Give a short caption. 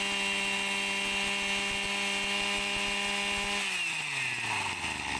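Kubota 26cc two-stroke brush cutter engine running.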